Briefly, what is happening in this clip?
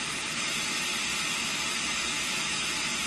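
Analogue television static: loud, even white-noise hiss from a CRT TV set's speaker.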